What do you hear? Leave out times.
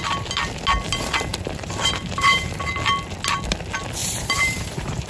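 Camp cooking.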